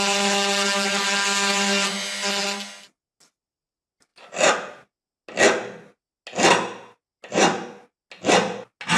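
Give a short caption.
A rotary tool runs steadily at a held pitch, working on a small brass lighter.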